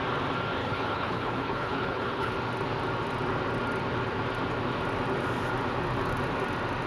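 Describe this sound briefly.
Car driving at highway speed, heard inside the cabin: steady road and tyre noise with a faint drone that slowly drifts lower in pitch.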